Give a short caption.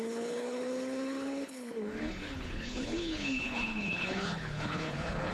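Mk2 Ford Escort rally car's engine revving hard, its pitch climbing and dropping back over and over through the gear changes, with a few short tyre squeals.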